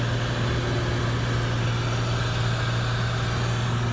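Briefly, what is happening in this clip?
Light aircraft's piston engine and propeller running steadily in cruise, heard inside the cabin as a loud, even low hum.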